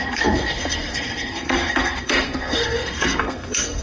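A metal spoon stirring peanut butter powder and water in a ceramic bowl, with a few sharp clinks spaced a second or so apart as the spoon knocks against the bowl.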